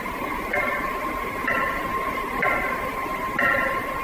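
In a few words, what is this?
clock timer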